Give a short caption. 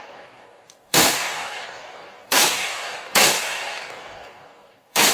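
AR-15 rifles fired semi-automatically.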